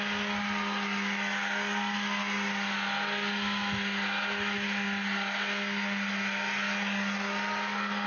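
A motor running steadily: a constant hum with an even hiss over it, unchanging throughout.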